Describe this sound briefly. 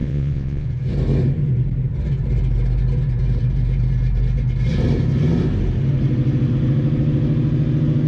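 1969 Ford Mustang's 428 Cobra Jet big-block V8 running with a steady, low exhaust note as the car pulls out and rolls slowly, with a few short blips of the throttle.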